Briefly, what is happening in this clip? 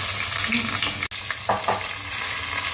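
Batter-coated sweet corn kernels deep-frying in hot oil in a kadai: a steady sizzle with many small crackling pops, the oil kept on a low flame.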